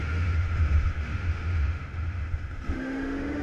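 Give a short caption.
KTM 300 EXC's single-cylinder two-stroke engine pulling the bike along, its pitch rising and dropping again and again as the rider works the throttle and shifts gears.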